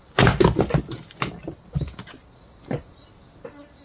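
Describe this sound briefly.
Axe splitting firewood.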